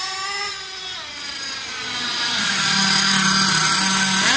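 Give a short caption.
Toy RC monster truck's motor and gears whining, the pitch rising and falling as it speeds up and slows down.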